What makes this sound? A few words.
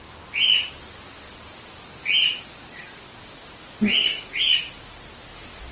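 cockatiel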